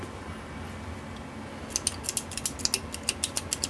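Rapid series of sharp clicks from a hand working the front-panel switches and controls of a Texas Star DX500 CB linear amplifier, with about a dozen coming close together in the second half, over a faint steady hum.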